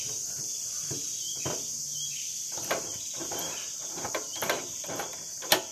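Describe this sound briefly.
Clicks and knocks of a rusty steel pipe being handled and set into the vise of a cut-off saw while the vise screw is turned.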